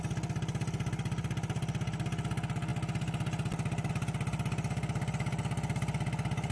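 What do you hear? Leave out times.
Kubota two-wheel hand tractor's single-cylinder diesel engine running steadily under load while ploughing a flooded rice paddy.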